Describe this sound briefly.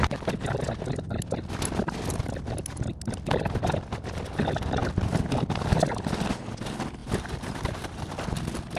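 Handling noise from an inflatable G7 Pod portaledge being deflated, folded and rolled up: irregular rustling and knocking of the nylon mattress and clipped-on gear.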